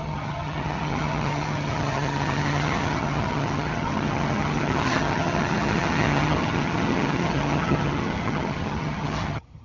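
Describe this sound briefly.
Car engine and road noise heard from inside the cabin while driving.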